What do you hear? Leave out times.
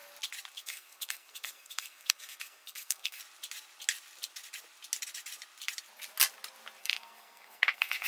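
Dry baked oat granola and toppings being handled in a metal baking tray.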